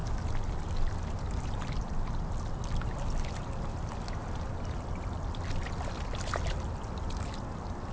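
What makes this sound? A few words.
river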